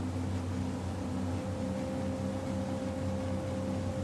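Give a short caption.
Engines of a 1990 Sea Ray 390 Express Cruiser running steadily at cruising speed, a constant low drone with a steady higher tone, over the rush of the wake and wind.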